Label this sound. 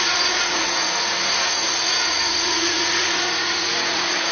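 RC helicopter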